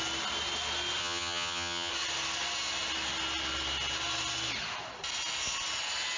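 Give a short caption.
Corded circular saw ripping a long pine board lengthwise, its motor running steadily under load.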